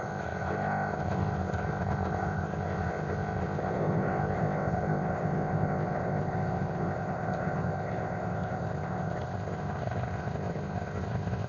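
Liquid-fuel blowtorch (blowlamp) burning steadily under a frying pan with its flame turned low, a continuous rushing noise.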